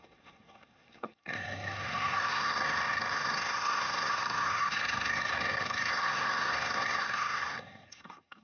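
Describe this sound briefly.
Electric motor of a homemade grinder running steadily with a low hum and a steady whine.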